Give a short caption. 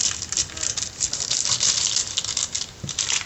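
Clear plastic packaging crinkling in light, irregular crackles as it is pressed inked side down onto paper and peeled off again.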